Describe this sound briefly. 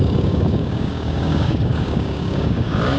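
Motorcycle engine running steadily while riding, with wind rushing over the microphone.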